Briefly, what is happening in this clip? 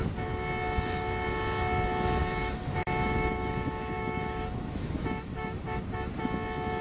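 Ships' horns sounding long, steady, many-toned blasts.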